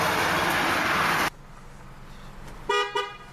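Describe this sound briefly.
Car and truck horns, among them a Dodge Ram pickup's and a Jaguar's, each pressed for a short toot. Several are quick double toots, about eight in all, one vehicle after another over engine and cabin noise.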